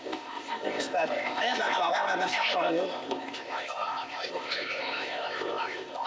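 People chattering, several voices talking at once, loudest about one to three seconds in.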